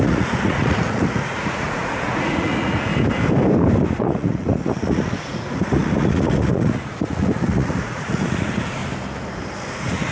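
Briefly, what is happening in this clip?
A convoy of Mahindra Bolero and Scorpio SUVs and motorcycles driving past one after another, engine and tyre noise swelling and fading as each goes by, with a short horn toot now and then.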